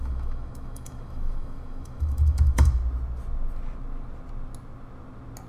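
Computer keyboard typing: scattered keystrokes, with a low thump about two and a half seconds in.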